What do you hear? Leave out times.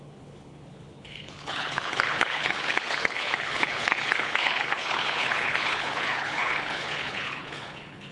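Audience applauding.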